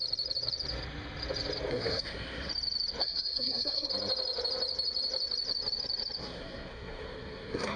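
Cricket chirring, a high-pitched pulsing trill in long bouts with short pauses, stopping about six seconds in.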